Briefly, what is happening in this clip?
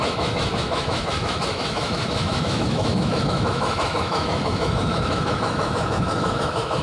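Narrow-gauge steam locomotive approaching under steam.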